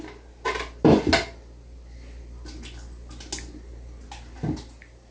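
Metal spoon scraping passion fruit pulp out of the halved fruit and knocking against the rim of a plastic blender jar: a few sharp knocks, the loudest a little over half a second in, with a last one near the end.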